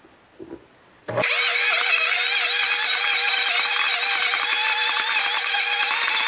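Stainless-steel Vitamix 2200 high-speed blender motor switching on about a second in and running hard on thick cashew nut butter, which is being pushed down with a wooden tamper. The sound has a steady tone under pitches that waver up and down. It is sped up fourfold, which raises its pitch.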